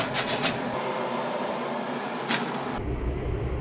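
Metal kitchen tongs clinking against the pot and sheet pan as steamed crabs are lifted out: a quick run of about four clicks in the first second and one more about two and a half seconds in, over a steady rushing background noise.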